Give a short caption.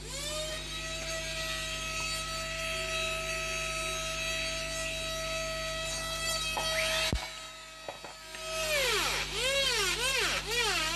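Handheld high-speed rotary carving tool working wood.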